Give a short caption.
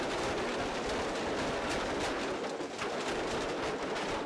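Cumberland CXS 1200 shredder's rotor tearing up heavy-duty nylon buckets: a loud, continuous din of cracking and crunching plastic.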